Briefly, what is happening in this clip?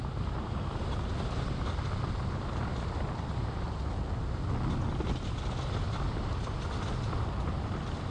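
Vehicle driving along a rough dirt road: a steady, loud rumble of engine and tyres on the track.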